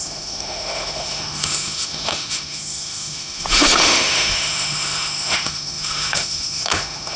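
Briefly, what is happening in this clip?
Insects trilling steadily at a high pitch over the pond.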